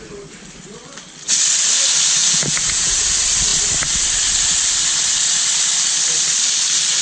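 Oiled chuck steak laid into a preheated, unoiled pan, setting off a sudden loud sizzle about a second in that then holds steady as the meat sears.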